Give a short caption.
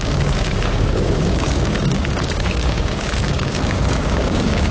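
Ford F-150 pickup driving on a wet, slushy road, heard from inside the cab: steady engine and tyre noise with dense crackling clicks over it, typical of tyres throwing slush and spray.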